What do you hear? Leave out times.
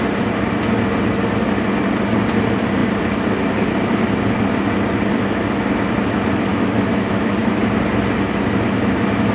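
Steady mechanical hum from kitchen equipment.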